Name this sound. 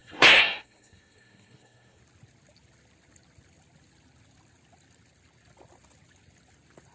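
fishing rod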